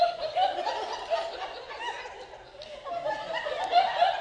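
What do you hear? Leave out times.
Small audience laughing, rising and falling in three waves.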